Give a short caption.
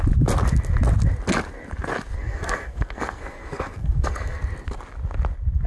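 Footsteps of a hiker walking steadily on a dirt and rocky mountain trail, under a low rumble that swells at times.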